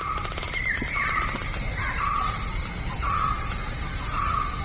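A crow cawing over and over in short calls, about one every half second to a second, with a steady high-pitched insect drone underneath.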